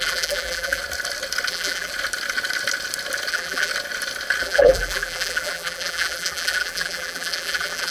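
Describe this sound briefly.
Underwater ambience heard through a camera housing.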